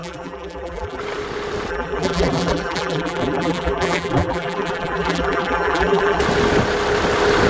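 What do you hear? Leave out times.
Yamaha FR-25 boat's engine running, its propeller wash churning and splashing the water at the stern in a loud rush.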